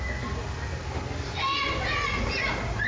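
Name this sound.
child voice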